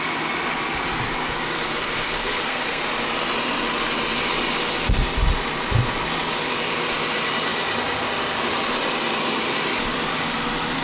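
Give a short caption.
Xiaomi Mi Robot Vacuum Mop P running with a steady whir as it drives itself back to its charging dock.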